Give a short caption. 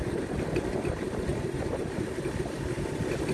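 Small motorcycles riding along a road: engine running steadily under wind and road noise.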